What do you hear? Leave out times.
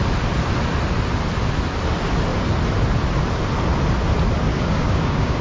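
Pacific Ocean surf breaking on a sandy beach, with foam washing up over the sand.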